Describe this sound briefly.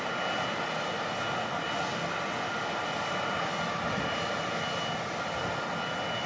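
Steady whine of a passing Cheng Kung-class frigate's gas turbines and machinery at close range, carrying several high steady tones.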